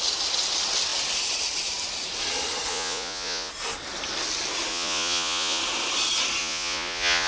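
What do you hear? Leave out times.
Water from a hose spraying onto the metal grill-smoker to rinse off oven cleaner: a steady hiss that swells and dips as the spray moves.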